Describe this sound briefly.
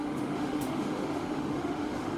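Stockholm metro C14 train standing at a platform, its equipment humming steadily.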